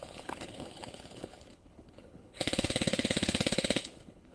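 Airsoft electric gun firing on full auto: a burst of about a second and a half starting about two and a half seconds in, and a second burst beginning near the end, each a rapid even rattle of shots over the gearbox motor's steady whine.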